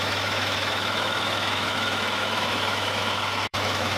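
Benchtop scroll saw running at full speed, its blade stroking up and down as it cuts a tight curve in a small part, making a steady hum with a faint whine over it. The sound breaks off for an instant near the end.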